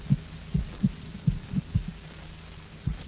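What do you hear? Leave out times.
Recorded heart sounds of a patient with extrasystoles, played from a 78 rpm shellac record: low dull thuds in pairs, with premature beats breaking the rhythm and longer pauses after them, over steady record surface hiss. The first sound of each extrasystole is weakened.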